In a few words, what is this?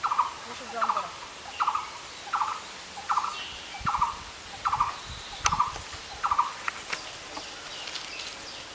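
bird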